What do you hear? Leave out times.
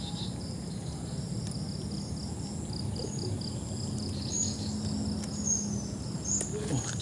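Insects chirping steadily, a repeated high trill.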